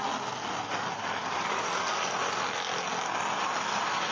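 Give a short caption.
Enduro race cars running together on an oval track, their engines blending into one steady, dense noise.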